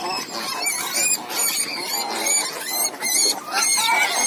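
Wild pig squealing over and over in a rapid run of high, rising-and-falling cries.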